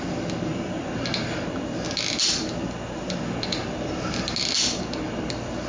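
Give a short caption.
A disposable lighter's spark wheel being flicked again and again.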